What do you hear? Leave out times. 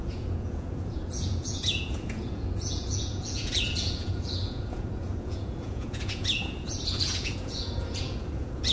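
Small birds chirping in short, high calls, coming irregularly and often, over a faint steady low rumble.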